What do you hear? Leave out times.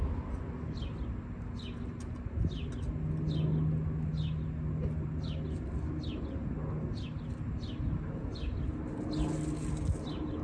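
Small birds chirping over and over.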